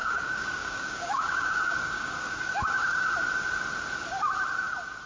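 Night-time animal chorus: a steady high trill with a short rising call repeated about every one and a half seconds, fading out near the end.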